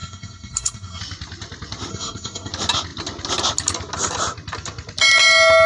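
Metal clinks and rattles of hand tools on the fuel-line fittings of a diesel engine's injection pump, over a faint low engine throb. Near the end a loud sustained ringing tone breaks in, stops briefly and starts again.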